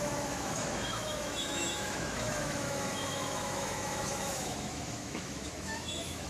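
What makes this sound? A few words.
tow truck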